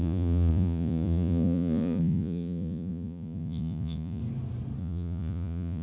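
A motor vehicle's engine on the street, running up in pitch and then dropping away about one and a half seconds in, leaving a steady low rumble of traffic. Two light clicks come about three and a half seconds in.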